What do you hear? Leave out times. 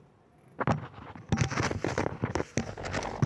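Thin curved sheet-metal strip scraping, clicking and clanking against the chimney's mortar top as it is worked into place by hand.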